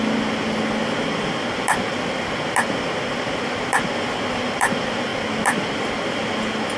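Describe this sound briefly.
Six sharp computer mouse clicks, unevenly spaced, as options are picked in a software dialog and its drop-down menu, over faint room tone.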